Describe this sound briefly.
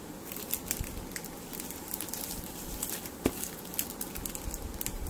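Plastic courier mailer being cut and torn open with a serrated knife, the plastic crinkling and tearing.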